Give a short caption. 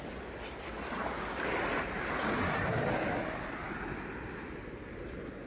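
Sea waves on the shore: a steady wash of surf.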